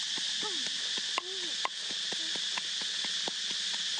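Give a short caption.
Steady high-pitched insect chorus droning without a break. Scattered sharp clicks and a few short rising-and-falling calls sound over it.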